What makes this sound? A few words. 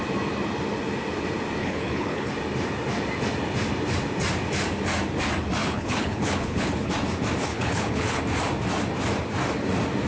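freight train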